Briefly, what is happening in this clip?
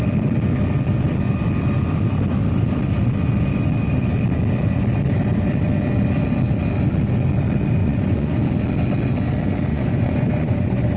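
Helicopter in steady flight heard from inside the cabin: a loud, even rumble of engine and rotor with several constant high-pitched whines above it.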